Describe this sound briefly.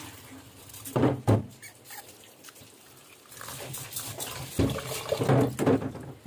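Tap water running into a rice cooker's inner pot and splashing in a steel kitchen sink as rice is rinsed, with the cloudy rinse water poured off into the sink.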